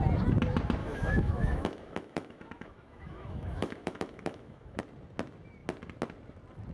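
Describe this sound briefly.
Fireworks display: many sharp bangs and crackles of bursting shells, often in quick runs.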